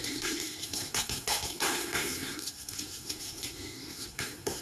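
Boar-bristle shaving brush scrubbing lather onto the face: faint, irregular scratchy strokes, several a second.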